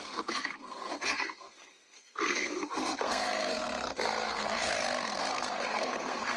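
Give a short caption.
Lion and tiger roaring as they fight, almost without pause.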